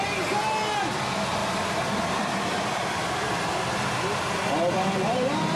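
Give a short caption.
Indistinct voices of several people over the steady low hum of a moving vehicle.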